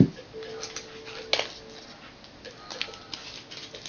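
A glass hot sauce bottle is set down on the table with a knock just after the start. Then come faint small ticks and rustles of fingers working at a small plastic packet, trying to tear it open.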